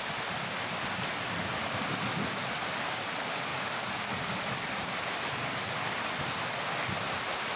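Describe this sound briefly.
Heavy monsoon rain falling steadily on leaves and bare ground, a continuous hiss.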